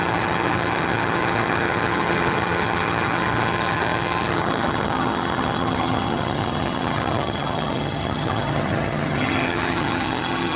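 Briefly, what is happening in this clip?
Small two-stroke VéloSolex moped engines buzzing.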